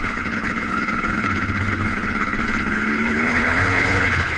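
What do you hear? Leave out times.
Yamaha YZ250 two-stroke dirt bike engine running while under way, heard through heavy wind noise on the camera microphone.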